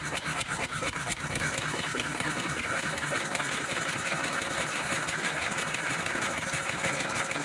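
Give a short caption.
Antique Cushman Cub single-cylinder, throttle-governed stationary engine running steadily on paraffin lamp oil, a rapid even firing, with its needle valve turned rich so that it runs smoky.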